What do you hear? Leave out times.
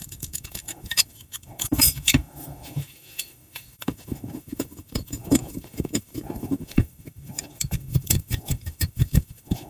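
Small metal parts of a car's A/C idler pulley assembly being handled by gloved hands on a cutting mat: scattered clicks, clinks and light scraping as a long bolt, spacer and pulley are fitted to the tensioner bracket.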